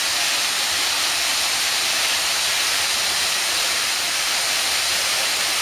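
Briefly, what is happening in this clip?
Mountain waterfall pouring and splashing over rocks, heard close up as a loud, steady rush of water.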